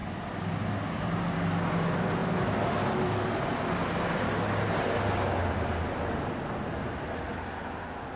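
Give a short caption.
A motor vehicle passing by on the street.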